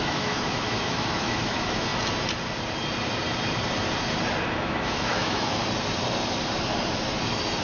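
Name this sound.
background noise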